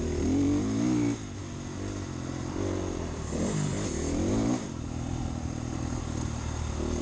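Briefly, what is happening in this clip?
Husqvarna FE450 enduro motorcycle's single-cylinder four-stroke engine under way, revving up and dropping back again and again as the throttle is opened and closed, with sudden surges in loudness several times.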